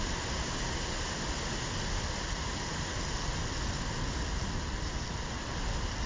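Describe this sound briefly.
Severe-thunderstorm wind of over 65 mph driving rain and hail against a car, heard from inside as a loud, dense, unbroken rush.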